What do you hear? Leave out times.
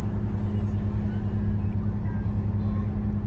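A boat's engine running steadily, a constant low hum.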